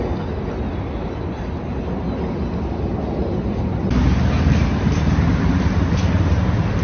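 Outdoor city ambience: a steady low rumble, which steps up louder and brighter about four seconds in.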